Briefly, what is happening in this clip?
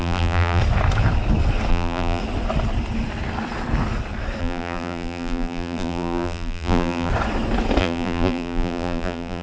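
Mountain bike rolling fast down a loose gravel and dirt trail: tyres crunching and the bike rattling, with a few sharp knocks over bumps and stones, under a heavy wind rumble on the handlebar microphone.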